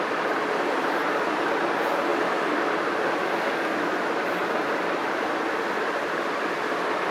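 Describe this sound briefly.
Hand-held eraser rubbed back and forth across a whiteboard, wiping it clean, making a steady rubbing noise.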